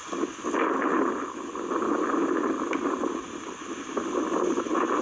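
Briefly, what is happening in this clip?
Wind gusting across the microphone.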